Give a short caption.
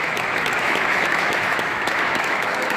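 Steady applause: a crowd and a line of players clapping their hands.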